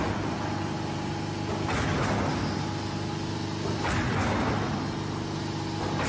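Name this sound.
roll forming machine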